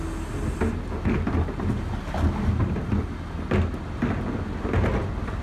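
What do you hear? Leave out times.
Garbage truck engine running.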